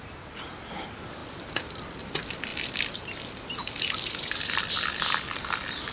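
A drink and ice cubes splashing onto grass and dirt: a spattering hiss full of small clicks and ticks. It starts about half a second in, is fullest in the middle and thins out near the end.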